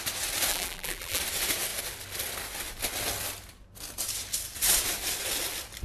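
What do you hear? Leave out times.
Aluminium foil crinkling and crumpling as hands fold it around a wrapped leg of lamb, a continuous rustle with short pauses.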